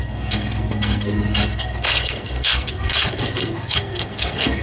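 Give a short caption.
A puppy eating from a shallow tray.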